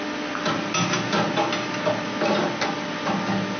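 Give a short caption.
Light metallic clicks and knocks as a stainless steel acceleration plate is handled and set in place on a stainless steel intake box, with a steady hum underneath.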